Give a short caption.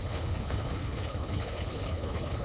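Tea kettle whistling with a wavering, slowly rising pitch.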